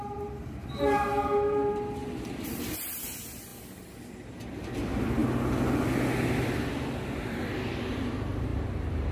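Diesel locomotive's horn sounding two blasts, the second about a second after the first ends. Then the locomotive and its passenger coaches roll slowly past with a steady rumble as the train pulls into the station.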